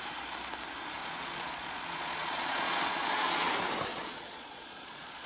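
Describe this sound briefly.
Ambulances with German two-tone sirens (Martinshorn) driving past on a wet road. Tyre hiss swells and fades as the vehicles pass.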